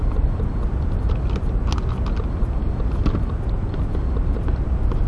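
A spoon clinking and scraping in a small metal camping pot as rice is poured in and stirred, in scattered irregular clicks over a steady low rumble.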